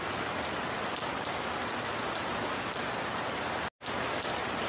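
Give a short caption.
Heavy rain falling steadily, with a few sharper drop ticks.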